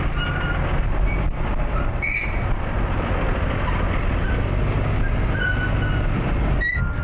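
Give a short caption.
A semi truck backing up.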